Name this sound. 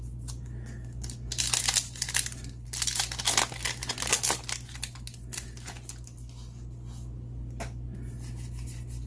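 booster pack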